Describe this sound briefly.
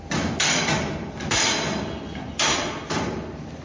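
Loud metal clanks from the steel gates and feed barrier of a cattle pen: a softer knock.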